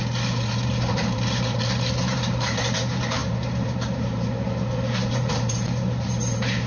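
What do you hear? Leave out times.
Steady low hum of a running motor.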